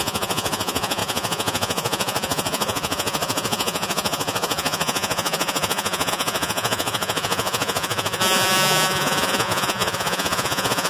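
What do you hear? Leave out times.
1918 Gnome rotary aircraft engine running on a test stand, turning its propeller with a fast, staccato firing beat and a rush of propeller wind.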